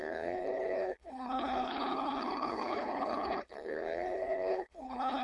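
Llama vocalising: a short call with a wavering pitch, then a longer, rougher call, the pair repeated twice with a brief break between each call.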